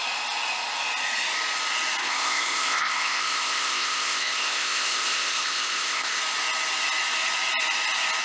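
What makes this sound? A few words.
hair dryer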